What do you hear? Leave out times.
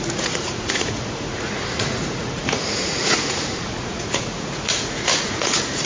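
Sheet of Kami origami paper being folded and shaped by hand.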